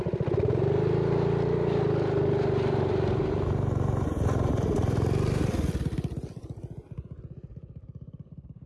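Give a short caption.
Mini bike's Briggs & Stratton 11 hp big-block single-cylinder engine revving hard under load on a sandy hill climb, its pitch rising and falling with the throttle.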